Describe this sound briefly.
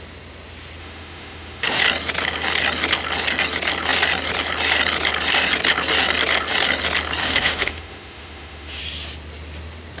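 A pair of 3D-printed plastic spur gears turned by hand, their meshing teeth making a fast, dense clicking rattle. It comes in two runs.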